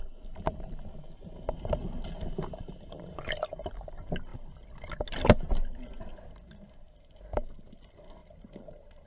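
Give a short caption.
Water heard underwater: muffled sloshing and bubbling.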